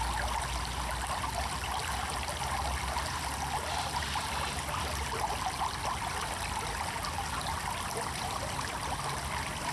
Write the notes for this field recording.
River flow, summer time @ Martinovo Selo, Grobnik region, Croatia.